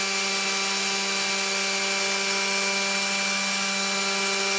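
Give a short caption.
An electric power tool's motor runs with a steady whine.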